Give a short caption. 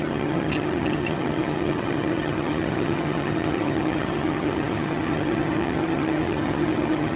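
Steady flight-deck noise of an Airbus A330 holding on the runway with its engines at idle and both air-conditioning packs on: an even hiss with a steady low hum.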